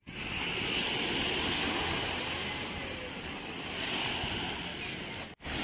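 Small sea waves breaking and washing up a sandy shore: a steady surf hiss, broken by two brief silences, one just after the start and one about five and a half seconds in.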